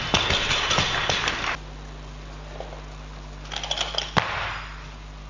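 A loaded barbell with bumper plates lowered to the lifting platform, clattering and rattling for about two seconds before cutting off abruptly. Then a steady low hall hum, with a few light clicks and one sharp knock a little past the middle.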